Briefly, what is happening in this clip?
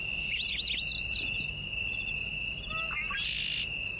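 A steady, high-pitched insect trill that holds one pitch without a break.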